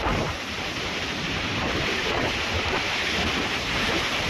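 Hurricane wind blowing hard across the microphone, with heavy surf underneath, as a steady, loud rush of noise.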